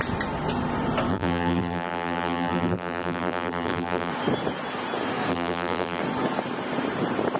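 Fire apparatus running on the fireground: a steady rushing engine-and-pump noise mixed with water spraying from the hose lines. A low rumble and a faint steady whine drop away about two and a half seconds in.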